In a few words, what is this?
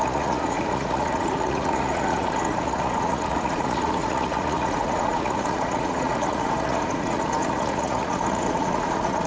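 machine hum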